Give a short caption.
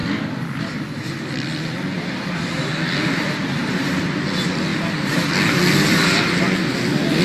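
Motocross bikes racing round a dirt track, their engines revving up and down with throttle and gear changes.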